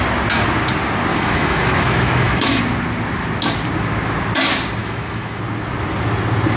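Sharp, short clicks, five in all, several of them about a second apart, over a low steady hum.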